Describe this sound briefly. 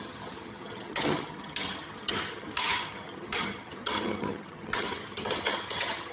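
Two Infinity Nado metal spinning tops battling in a plastic stadium, giving repeated sharp, irregular metallic clacks as they collide.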